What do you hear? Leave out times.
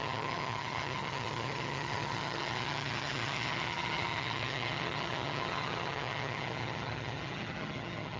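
A 2020 Yamaha XSR900's 847 cc inline three-cylinder engine being started.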